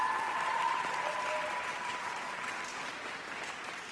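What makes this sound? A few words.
applause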